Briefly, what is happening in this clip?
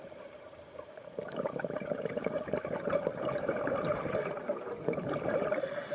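Scuba diver breathing through a regulator underwater.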